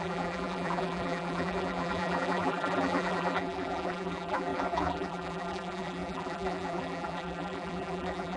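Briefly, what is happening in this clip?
The engine of a 1997 FHE EarthSaver 515 trommel screen running steadily with a constant mechanical drone.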